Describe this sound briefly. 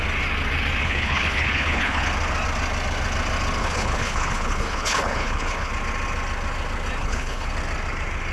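Mahindra Arjun Novo 605 tractor's diesel engine idling steadily with an even low throb.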